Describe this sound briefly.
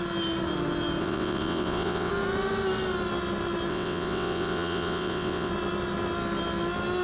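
FPV drone's electric motors and propellers whining steadily, the pitch rising and falling as the throttle changes.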